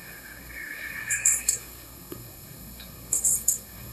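Computer mouse clicks, in two short runs of about three quick clicks each, roughly two seconds apart, while the code editor view is changed and scrolled. A faint rising tone sounds in the background through the first second and a half.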